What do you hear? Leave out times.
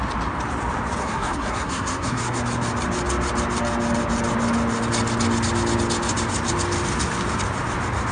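Wet sandpaper rubbed by hand over a primed metal plate, a faint steady scrubbing.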